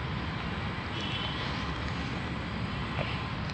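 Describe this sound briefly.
Outdoor background noise: a steady low rumble, with a few short faint high chirps scattered through and a couple of sharp clicks.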